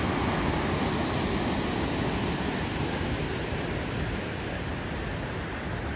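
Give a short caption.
Steady rushing of Linville Falls, a waterfall pouring into a rocky gorge, with a gusty low rumble of wind on the microphone.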